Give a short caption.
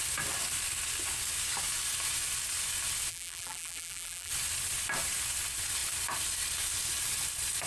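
Tulya clams, onion and celery sizzling in a frying pan while a metal spoon stirs them.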